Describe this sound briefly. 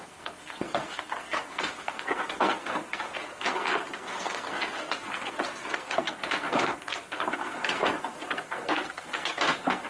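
Gift wrap and a cardboard box being pulled open and handled: irregular rustling and crinkling of paper with scattered knocks and thuds of cardboard.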